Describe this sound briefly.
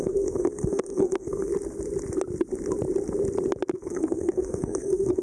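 Underwater reef ambience picked up by a camera submerged in the sea: a steady, muffled water noise dotted with scattered faint clicks and crackles.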